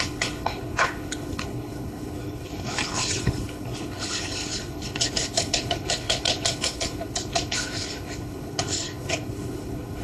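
Spoon clinking and scraping against a dish while sour cream is measured out for cake batter. A quick run of clicks comes at the start, a short scrape about two and a half seconds in, then a steady run of about five light taps a second midway.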